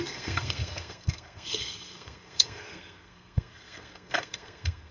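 Handling noise of light knocks, clicks and a short rub over a faint steady hum, as an amplifier is turned onto its side on the bench.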